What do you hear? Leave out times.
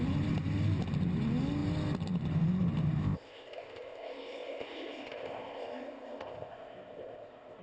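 JZ straight-six engines of two drift cars, a BMW E46 M3 among them, revving hard through a tandem drift, the pitch climbing and falling with each throttle blip, with tyre noise.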